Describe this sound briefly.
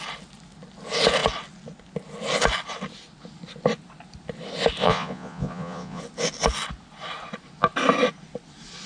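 A knife slicing through raw potato on a wooden cutting board.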